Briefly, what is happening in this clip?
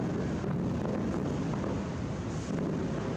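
Fireworks going off in a dense barrage far away, blending into a steady low rumble with a few faint cracks on top.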